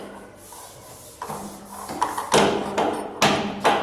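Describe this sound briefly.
Sharp knocks as a handle lock is set into a wooden door.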